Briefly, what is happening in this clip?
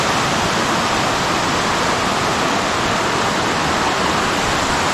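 A big, fast river rushing steadily, with a few brief faint knocks here and there.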